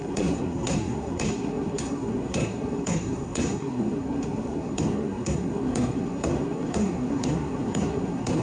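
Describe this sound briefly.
Cross-peen hammer striking hot steel on an anvil, forging the finger well on a knife tang.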